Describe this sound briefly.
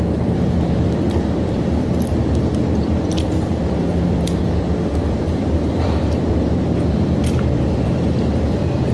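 Steady low machine hum with several fixed low pitches, unchanging throughout, with a few faint short clicks scattered over it.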